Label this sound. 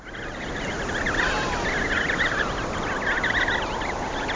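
penguin colony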